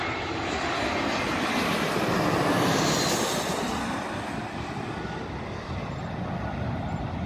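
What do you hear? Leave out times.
Twin-engine narrow-body jetliner passing low overhead on final approach.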